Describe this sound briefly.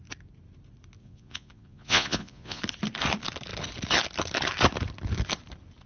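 The foil wrapper of a Donruss football card pack being torn open by hand. A few light crinkles come first.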